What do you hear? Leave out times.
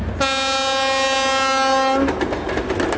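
3TE10M diesel locomotive's two-stroke diesel engines running hard with a loud, low drone.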